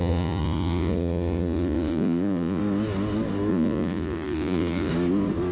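Motocross bike engine revving while being ridden, its pitch climbing about one and a half seconds in, then rising and falling several times as the throttle is opened and closed.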